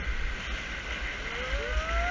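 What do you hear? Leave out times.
River rapids rushing steadily around an inflatable raft as it runs into big whitewater waves.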